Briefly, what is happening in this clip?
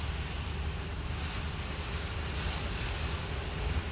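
Freight train led by diesel locomotives rolling past, a steady low engine rumble with rail and wheel noise over it.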